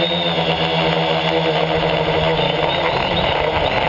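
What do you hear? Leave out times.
Tricopter's three electric motors and propellers running in flight, heard from a camera on the frame: a loud, steady buzzing whine whose pitch wavers up and down as the throttle changes.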